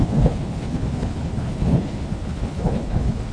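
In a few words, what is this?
thunder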